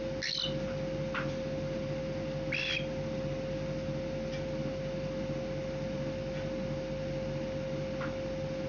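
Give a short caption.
Four short cockatiel chirps spread far apart, each a quick falling note.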